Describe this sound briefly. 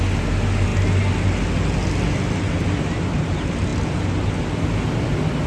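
Steady outdoor city ambience.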